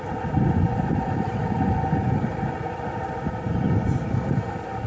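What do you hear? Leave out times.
A vehicle engine idling with a steady hum.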